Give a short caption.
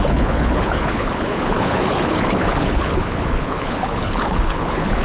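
Water sloshing against a sea kayak's hull as it is paddled.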